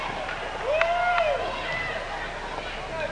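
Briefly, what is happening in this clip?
Spectators' voices in a school gymnasium, mixed chatter.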